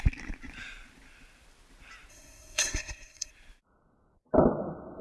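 A Canada goose honking faintly, then a sharp click, then one shotgun blast about three-quarters of the way through that dies away over about a second: a finishing shot at the head of a wounded goose on the ground.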